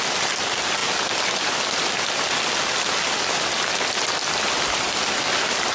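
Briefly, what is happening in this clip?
Steady rain falling on a surface: a constant hiss of rain with many individual drop hits ticking through it.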